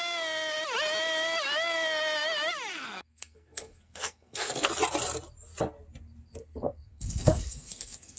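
Stihl two-stroke chainsaw running at high revs and cutting through a wooden board, its pitch dipping and recovering about four times as the chain bogs in the wood; it cuts off abruptly a little over two and a half seconds in. After that come scattered light knocks and a scraping rub as timber boards are handled and set in place.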